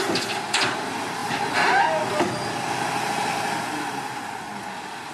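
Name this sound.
garbage truck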